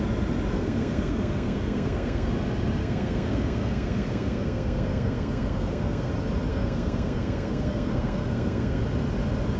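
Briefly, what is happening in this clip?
Steady hum of a car driving along a street, heard from inside the cabin: engine and tyre noise, even throughout.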